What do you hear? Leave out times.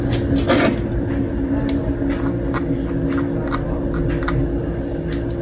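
Light clicks and scratches of hand work on scope ring screws with a small thread locker bottle.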